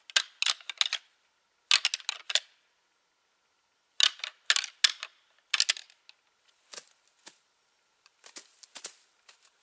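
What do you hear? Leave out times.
A pair of whitetail deer antlers being rattled.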